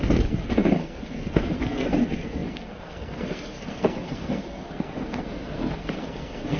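A mountain bike being ridden over a muddy trail: tyres rolling through mud with irregular knocks and rattles from the bike, and wind buffeting the microphone.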